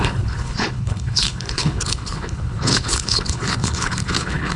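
Fillet knife slicing along a sheepshead's backbone through scaled skin and flesh: a faint, irregular crunching and crackling.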